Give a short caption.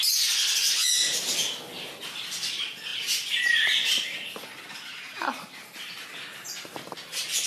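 Pet parrots squawking and screeching in short loud bursts.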